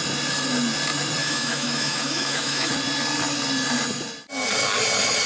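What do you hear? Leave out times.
SilverCrest electric hand mixer running, its beaters whisking eggs in a stainless steel bowl, a steady whirr.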